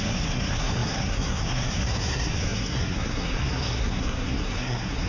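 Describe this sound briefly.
Pacific Ocean surf breaking on a rocky shore: a continuous rush of waves and foam that swells and eases as sets come in, with wind buffeting the microphone.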